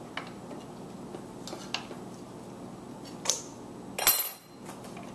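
A metal spoon scooping seeds out of a halved spaghetti squash, with a few light clicks. A little over three and a half seconds in comes a loud ringing clank as the spoon is knocked against a stainless steel bowl to drop the seeds.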